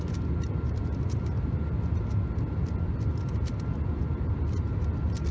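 A plastic 3x3 speedcube being turned rapidly during a timed solve: a quick irregular run of small clicks and clacks. Under it runs the steady low rumble of an airliner cabin in flight.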